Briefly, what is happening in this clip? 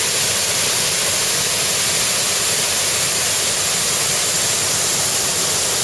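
Waterfall cascading over broad rock ledges into a pool: a steady, loud rush of water.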